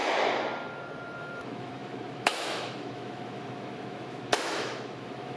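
Three single hand claps in a restaurant dining room with hard surfaces, a clap test of the room's echo. The first clap rings on with a long echo tail, before acoustic treatment. The later two die away noticeably faster, after ceiling acoustic panels have been installed.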